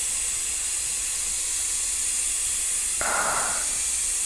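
Steady high-pitched background hiss, with a short breath-like rush of noise about three seconds in.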